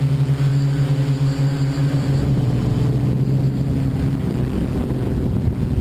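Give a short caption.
Tarot 690S hexacopter's six electric motors and propellers humming steadily, heard close from the camera mounted on the craft, with wind buffeting the microphone. The hum shifts a little in pitch as the craft manoeuvres.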